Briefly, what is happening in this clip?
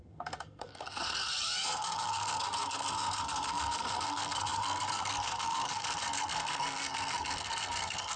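Toy garbage truck's drive mechanism whirring as it runs along a wooden board, with fast rattling ticks from its gears.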